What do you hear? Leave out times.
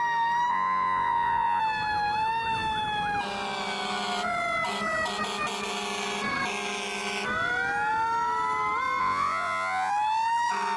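Fire truck sirens. A mechanical siren winds down in a long falling tone and spins back up several times.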